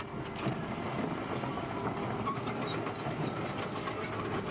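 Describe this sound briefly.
Caterpillar 953C track loader working: its diesel engine running steadily under load while its steel tracks clank, with a high squeal from the tracks coming and going as it moves and scoops rock and dirt.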